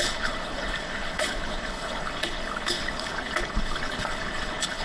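A blade chopping at a tree branch to trim it into a walking stick: a series of sharp, irregular knocks about a second apart over a steady faint hiss.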